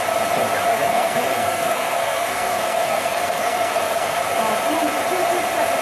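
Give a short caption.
Cine film projector running: a steady motor-and-fan whirr with a constant hum tone.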